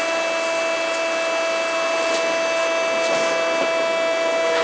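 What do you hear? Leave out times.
Tokyo Metro 8000 series car's Mitsubishi thyristor armature chopper whining, heard from directly above the chopper unit.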